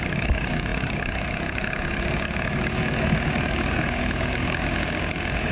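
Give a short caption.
Racing kart engine running hard, heard onboard with air rushing past.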